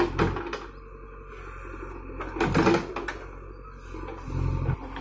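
JCB 3DX backhoe loader at work: its diesel engine running while the bucket digs and scrapes through loose soil, with clattering knocks near the start and the loudest scrape about two and a half seconds in.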